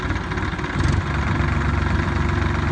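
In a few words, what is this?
tractor engine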